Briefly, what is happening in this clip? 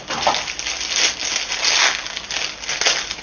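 Blind-box packaging being opened by hand: a cardboard box handled and a foil blind bag crinkling and rustling as it is unwrapped.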